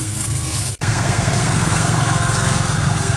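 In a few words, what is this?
ambient rumble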